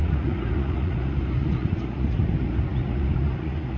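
Boeing 787 jet engines running as the airliner rolls along the runway: a steady low rumble with a faint steady hum.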